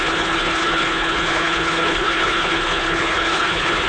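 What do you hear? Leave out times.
Kid Kart's small two-stroke engine running hard, recorded very loud by an onboard camera.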